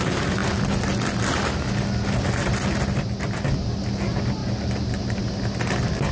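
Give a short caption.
Zip-top plastic bag crinkling and rustling as bream fillets are shaken and worked by hand in a dry breading mix, with irregular crackles and a few light knocks. A steady low hum runs underneath.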